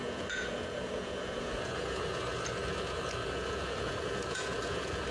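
KitchenAid tilt-head stand mixer running at slow speed, its beater turning a thick mix of butter, condensed milk and powdered sugar in a stainless steel bowl: a steady motor hum with a few light clicks.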